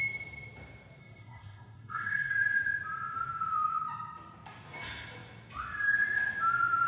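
Whistling: a short high whistled note at the start, then two similar phrases, each sliding up to a high note and dropping to a lower held note.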